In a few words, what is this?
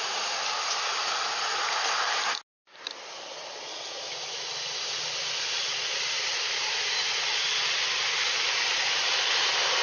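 ambient noise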